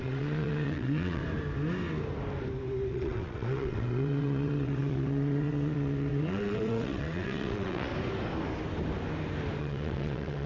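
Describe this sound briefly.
2016 Polaris RMK 800 snowmobile's two-stroke twin engine running through a Bikeman aftermarket exhaust can, heard from the rider's seat.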